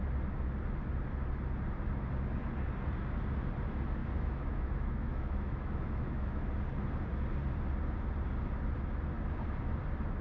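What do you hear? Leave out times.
Steady road noise of a car on the move: a constant low rumble of tyres and engine.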